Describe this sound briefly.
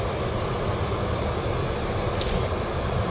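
Steady low rumble of wind buffeting the boat-mounted camera microphone.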